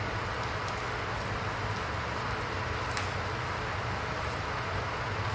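Plastic deco mesh rustling as hands tuck curls into a wreath, with a few faint clicks, over a steady background hiss.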